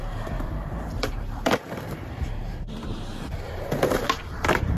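Skateboard wheels rolling over concrete with a steady rumble. Sharp clacks from the board come about one and a half seconds in, and several more come near the end.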